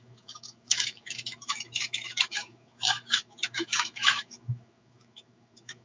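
A quick, irregular run of light clicks and rattles for about three seconds, from small objects being handled, over a faint steady electrical hum.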